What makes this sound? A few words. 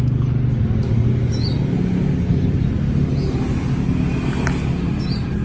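motor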